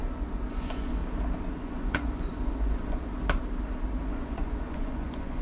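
Typing on a computer keyboard: scattered key clicks, two sharper than the rest, over a steady low hum.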